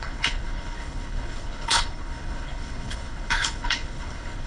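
Light metallic clicks and taps of a small wrench and hands on a 3D printer's aluminium bed carriage while a V-wheel's adjustment nut is being tightened. There are about six sharp clicks, the loudest about two seconds in and a quick cluster near the end.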